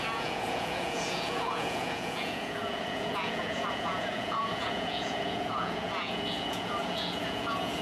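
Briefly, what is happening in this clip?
Taipei MRT Bannan line train running between stations, heard from inside the car: a steady rumble of the moving train with a faint steady whine over it.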